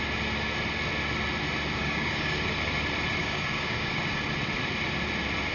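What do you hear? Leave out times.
Cessna 172's piston engine and propeller droning steadily, heard from inside the cockpit, with no change in power.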